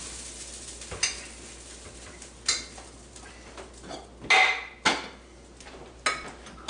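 Metal skillet and lids being handled: about six separate clinks and clanks, the loudest one ringing just past halfway. Just before the end a loud steady hiss begins.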